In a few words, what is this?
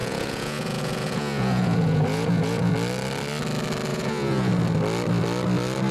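motorcycle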